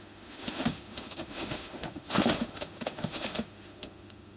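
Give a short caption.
Scattered light taps, clicks and rustles from movement in and around a homemade wooden cage with a wire front that holds pigeons and a cat.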